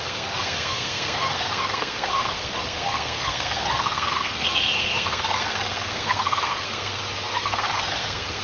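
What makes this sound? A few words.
turkey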